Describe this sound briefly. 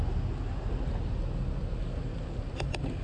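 Wind and road rumble from a bicycle riding along a paved road: a steady low rumble.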